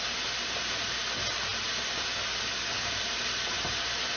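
Food frying in a pan on the stove, a steady sizzle.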